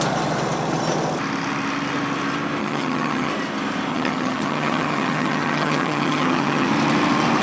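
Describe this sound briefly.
Deutz-Fahr Agrotron 135 diesel tractor engine running steadily under load, pulling a Lely Welger RP-235 round baler as it picks up hay.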